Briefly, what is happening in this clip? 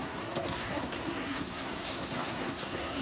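EW-21C automatic two-wire crimping machine running and turning out crimped wires: a busy, steady clatter of quick clicks and clacks over a constant mechanical whir.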